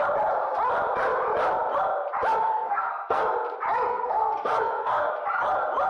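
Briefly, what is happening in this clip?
Many shelter dogs barking over one another in a kennel room: a continuous dense din of overlapping barks.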